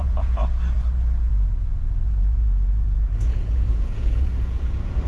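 Steady low rumble of engine and road noise inside the cab of a small camper van driving along a country road.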